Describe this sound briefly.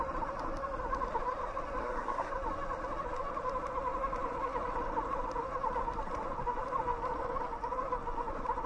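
Electric bike motor whining steadily under load on an uphill climb, its pitch wavering slightly, over a low rumble from the tyres and ride.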